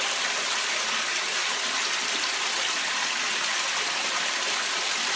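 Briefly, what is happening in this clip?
Pumped pond water pouring steadily out of the perforated inlet pipe of a homemade fleece filter onto the fleece band, fed by an 8000-litre pump.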